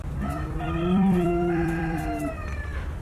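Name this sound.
rooster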